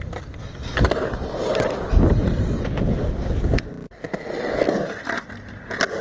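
Skateboard rolling on concrete with a low rumble, and sharp clacks of the board and trucks knocking against the ramp's edge. The rumble breaks off suddenly about three and a half seconds in, and a second ride starts with more rumbling and clacks.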